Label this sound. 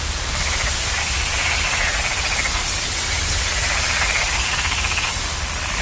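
frogs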